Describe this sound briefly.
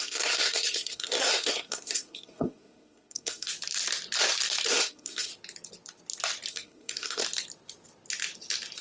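Plastic wrapping and foil trading-card packs crinkling and tearing as a box of cards is unwrapped and its packs are opened, in irregular bursts with short pauses.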